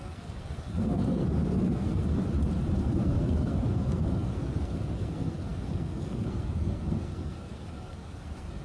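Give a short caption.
Thunder rumbling over steady rain in a severe thunderstorm.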